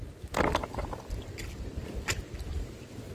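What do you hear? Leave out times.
Water splashing lightly a few times.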